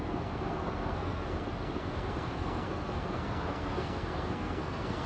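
Ro-ro passenger ferry's engines running, a steady low rumble as it manoeuvres in to berth, with wind buffeting the microphone.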